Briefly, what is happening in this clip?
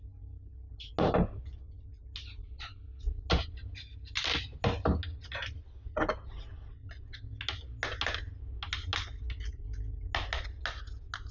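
Clicks, taps and knocks of a Sony BC-TRW battery charger's plastic casing and cord as it is handled, turned over and set down on a table.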